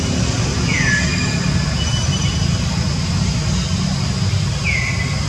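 Outdoor ambience: a steady low rumble, with two short falling whistled calls, one about half a second in and one near the end.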